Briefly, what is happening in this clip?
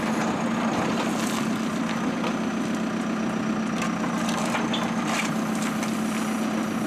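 Backhoe loader's diesel engine running steadily under load, with irregular scraping, crunching and clattering as its bucket digs into soil and dumps broken asphalt and stones.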